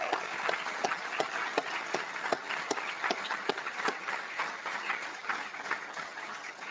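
Church congregation applauding, with dense rapid clapping and a short cheering voice near the start. The applause gradually dies down.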